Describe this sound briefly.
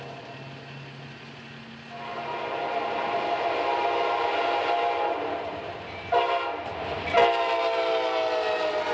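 Amtrak passenger train with two GE Genesis diesel locomotives approaching and passing a grade crossing.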